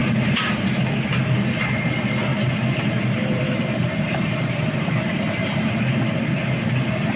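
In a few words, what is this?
machine hum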